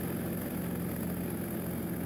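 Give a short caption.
Chinese 52cc two-stroke chainsaw, fitted with a replacement cylinder and piston kit, running on the floor with its throttle blipped repeatedly.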